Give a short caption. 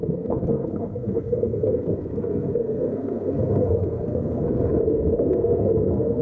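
Underwater sound picked up by a submerged camera: a steady, muffled rumble with bubbling from air escaping the sea-walker diving helmets.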